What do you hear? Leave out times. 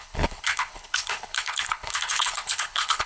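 Typing on a Hiwings HI200 mechanical keyboard with Outemu blue clicky switches.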